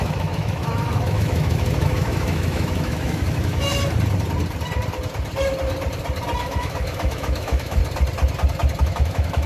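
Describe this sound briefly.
Single-cylinder diesel engine of a công nông, a home-built Vietnamese three-wheel farm truck, running.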